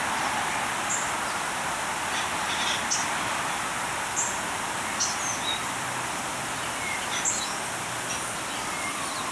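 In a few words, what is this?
birds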